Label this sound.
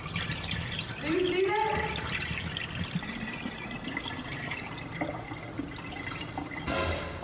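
liquid pouring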